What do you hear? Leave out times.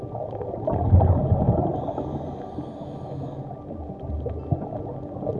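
Scuba diver breathing through a regulator underwater.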